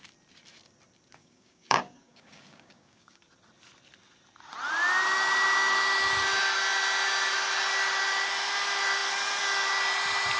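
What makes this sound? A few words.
vacuum cleaner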